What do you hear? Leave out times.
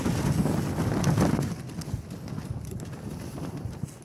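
Tent fabric flapping and rattling in gusty wind, a dense irregular clatter.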